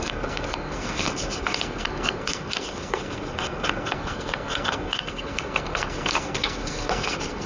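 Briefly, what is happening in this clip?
Foam ink-blending tool dabbed and rubbed against the edges of a piece of torn book-page paper, a quick, irregular run of scratchy scuffs and taps on the paper.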